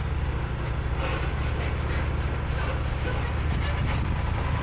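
Vehicle engine running with a steady low drone, with road noise from slow travel over a rough, broken road surface.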